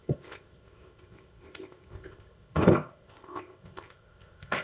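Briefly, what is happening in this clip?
Scattered clicks and light knocks of small parts being handled: a screwdriver working the spool spindle of a homemade solder feeder and a plastic solder spool being fitted on.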